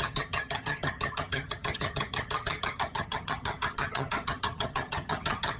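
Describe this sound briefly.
Eggs beaten by hand in a stainless steel bowl.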